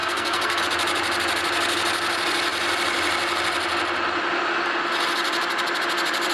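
Metal lathe running, its cutting tool taking a light re-facing cut across the worn, tapered seat of a steam locomotive throttle valve: a steady hum under a hiss with a fast, even pulsing. The cut is interrupted and still skipping where the valve face is worn low, and the hiss drops out briefly about halfway through.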